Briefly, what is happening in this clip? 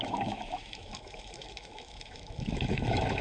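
Scuba diver's breathing through a regulator underwater.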